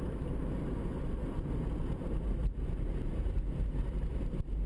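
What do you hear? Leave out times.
Honda CR-Z cruising at steady speed, heard from inside the cabin: an even, low rumble of tyre and road noise mixed with the engine, with no change in pace.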